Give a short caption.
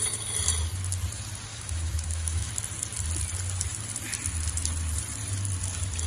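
Water spray from a garden hose pattering onto plants, over a low, uneven rumble.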